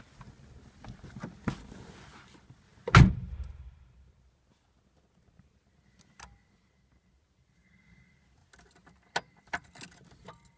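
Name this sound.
car engine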